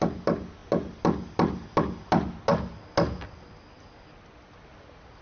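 Hammer striking wooden roof framing: nine sharp blows at about three a second, then it stops.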